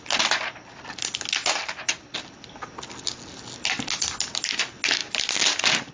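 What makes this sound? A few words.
plastic wrap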